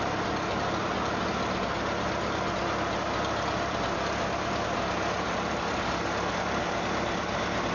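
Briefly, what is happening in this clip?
1961 Farmall 504 tractor engine idling steadily.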